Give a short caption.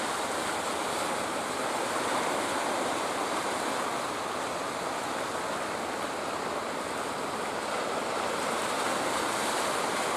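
Sea surf washing against coastal rocks.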